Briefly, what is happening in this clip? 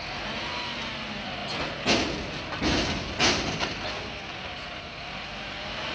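Mack MRU garbage truck's engine revving up and down as the Heil front loader's arms lower the dumpster.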